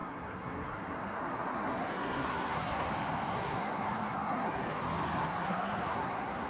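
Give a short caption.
Boeing 777-200ER's twin turbofan jet engines spooling up to takeoff power.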